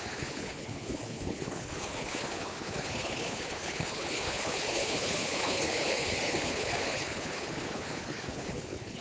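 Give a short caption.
Gentle surf on a sandy beach: small waves breaking and washing up the shore.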